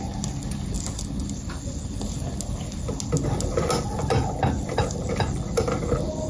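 A few light, irregular clicks and taps over a quiet kitchen background, bunched in the second half, the sharpest about three and a half seconds in.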